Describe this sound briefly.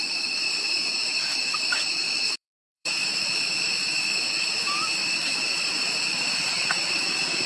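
Steady outdoor insect chorus: several constant high-pitched shrill tones over a soft hiss, with a few faint clicks.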